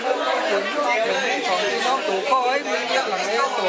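Voices of several people talking at once.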